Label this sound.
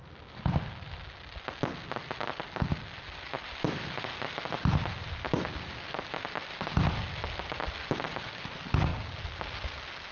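fireworks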